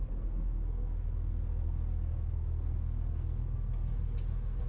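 Steady low drone of a stationary diesel train idling, heard from inside the passenger carriage.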